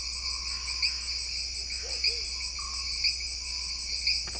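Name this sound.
insects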